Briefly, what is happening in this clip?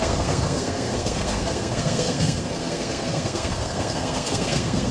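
Passenger train running along the track, heard from an open coach door: a steady rumble of wheels on rail with a few sharp clicks and clanks.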